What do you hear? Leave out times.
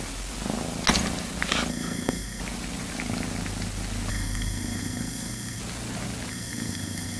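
Bengal kitten purring quietly, a low steady rumble.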